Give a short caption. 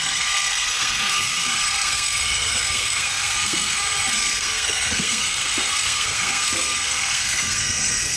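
Cordless drill coupled to a sea-fishing reel, whirring steadily as it winds a fish up from about 100 m deep.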